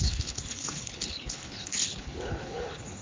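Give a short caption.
Jewelry being handled: light clicks and rustles as glass beads and a watch are moved.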